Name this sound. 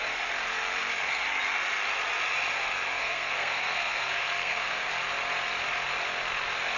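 reciprocating saw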